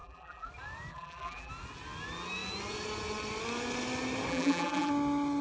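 Electric motor and propeller of a Carbon-Z T-28 Trojan model plane throttling up for a takeoff roll: a whine that climbs in pitch and grows louder, then holds a steady higher tone near the end.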